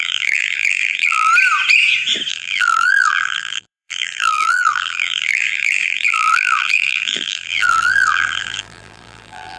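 Birdsong: a loud whistled call that rises and falls, repeating about every second and a half over a dense chorus of other birds' chirps. The passage breaks off briefly about three and a half seconds in and plays again, then gives way about eight and a half seconds in to a much quieter low hum.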